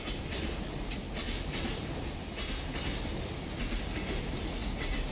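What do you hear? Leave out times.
Freight train passing close by.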